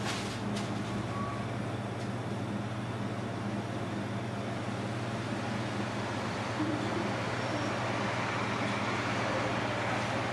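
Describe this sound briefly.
Steady low hum and rushing noise of kitchen machinery such as fans.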